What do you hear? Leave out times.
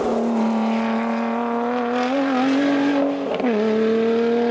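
Lotus Exige 410 Sport's supercharged V6 revving hard through the gears at racing speed: the engine pitch climbs through each gear and drops sharply at each upshift, with falling sweeps as the car passes by and slows for corners.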